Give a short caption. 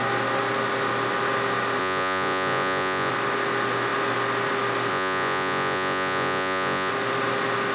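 Metal lathe running steadily, its chuck spinning a small cutter that mills a keyway into a shaft fed against it: a steady machine hum with several steady tones and no breaks.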